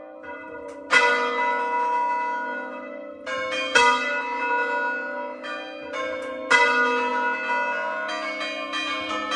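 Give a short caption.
Hand-rung church bells of a four-bell Italian concerto, the largest tuned to A3.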